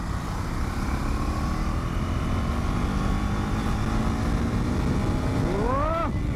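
KTM Duke 390's single-cylinder engine running under way, its pitch climbing slowly as the bike gathers speed. Near the end comes a short tone that rises sharply and falls again.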